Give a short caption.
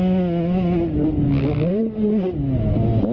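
Motocross bike engine under hard throttle.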